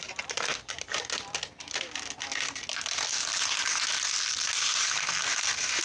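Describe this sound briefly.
Clear plastic toy packaging crinkling and crackling as it is pulled and torn open by hand.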